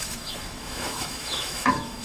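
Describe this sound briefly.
A hammer striking the starter motor under a 1979 Ford F-150.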